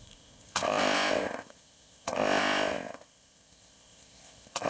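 Cox Conquest .15 glow engine being flipped to start: three times a sharp snap is followed by under a second of running that rises and falls in pitch, the engine catching briefly each time and dying.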